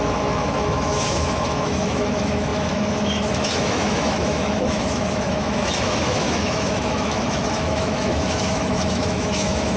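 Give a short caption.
Inside a moving city bus.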